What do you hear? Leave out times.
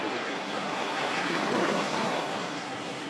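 Steady rushing noise of a passing vehicle, fading gradually as it moves away.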